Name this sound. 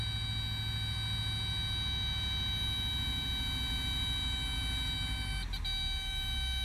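aircraft engine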